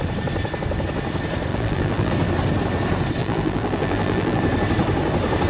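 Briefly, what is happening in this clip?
Chinook tandem-rotor helicopter running steadily: heavy rotor noise with a thin, steady high-pitched turbine whine over it.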